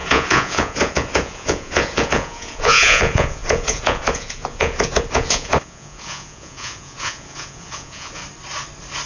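Kitchen knife chopping herbs and cheese on a wooden cutting board: quick, even strokes about five a second, stopping suddenly about five and a half seconds in. Then only faint ticking from hands mixing the herb crumbs in a wooden bowl.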